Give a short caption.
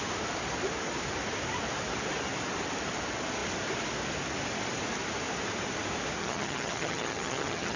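Steady rushing noise at an even level, with no distinct events.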